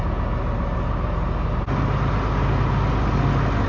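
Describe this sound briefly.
Diesel farm tractor engines running steadily.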